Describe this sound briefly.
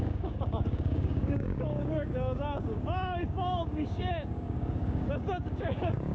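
Dirt bike engine running and being revved on a trail, its pitch rising and falling with the throttle.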